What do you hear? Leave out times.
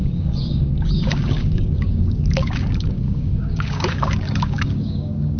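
A hooked crappie being reeled up beside a kayak and splashing at the water's surface, with scattered sharp clicks and knocks over a steady low rumble.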